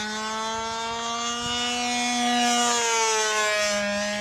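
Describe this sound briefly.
Electric control-line model airplane's motor and propeller whining.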